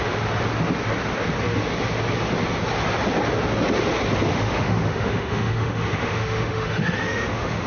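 Passenger train running at speed, heard from inside the coach by an open barred window: a steady loud rush of wind and rolling wheel noise with a low hum. A short rising tone sounds near the end.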